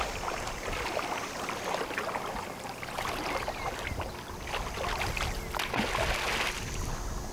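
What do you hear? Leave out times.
Wind buffeting the microphone and sloshing shallow water on a beach, with a few small knocks.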